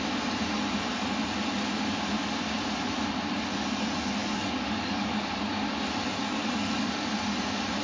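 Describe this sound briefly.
Spray booth extractor fan running with a steady hum and rush of air. An airbrush hisses over it in passes, briefly stopping a few times.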